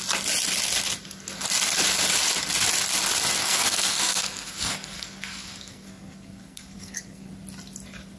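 Takeout food packaging crinkling and rustling in two spells, the second and longer one lasting about three seconds, followed by a few light clicks as the packaging and utensils are handled.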